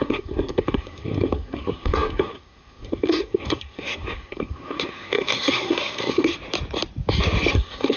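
Footsteps crunching irregularly over dry, gravelly desert ground and twigs, with brush rustling and scraping against clothing, denser in the second half.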